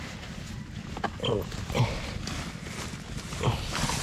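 Dry grass and leaves rustling as a small wire-mesh trap is handled and pulled out of the undergrowth, with a few short, sudden noises about one and two seconds in.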